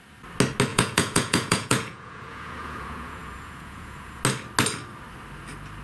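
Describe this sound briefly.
Small ball-peen hammer tapping a centre punch on steel plate, marking hole centres through paper templates.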